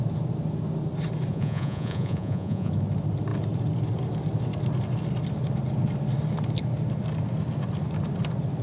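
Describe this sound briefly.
Whitetail buck feeding at a trough, with scattered small crunches and clicks of chewing and nosing through the feed, over a steady low hum.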